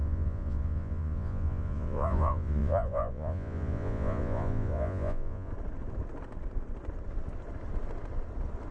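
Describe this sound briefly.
KTM 390 Adventure's single-cylinder engine running steadily as the motorcycle rides along a gravel track.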